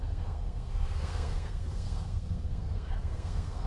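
Steady low rumble of a bus running on a wet road, heard from inside the cabin, with a hiss of tyres on water.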